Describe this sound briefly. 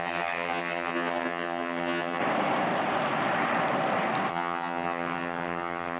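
Twin Rolls-Royce Tay turbofans of a 1988 Gulfstream IV business jet at takeoff power through the takeoff roll, liftoff and climb-out.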